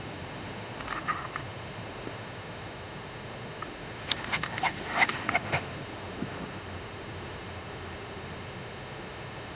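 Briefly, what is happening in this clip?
Steady evening chorus of frogs and insects: a continuous drone with a fast, even high ticking.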